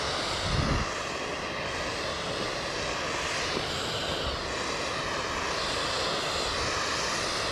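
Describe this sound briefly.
Skis hissing and scraping over packed snow on a continuous downhill run, with wind rushing over the microphone and an occasional low thump.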